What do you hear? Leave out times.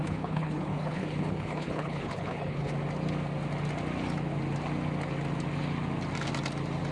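Side-by-side UTV engine idling steadily, with rain pattering on and around the machine.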